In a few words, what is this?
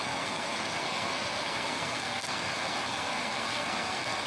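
ambient noise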